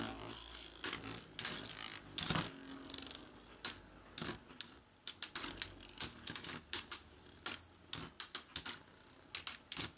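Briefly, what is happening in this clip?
Metal Fight Beyblade tops clashing again and again as they spin in a plastic stadium: sharp irregular clicks, often several in quick succession, most leaving a brief high metallic ring.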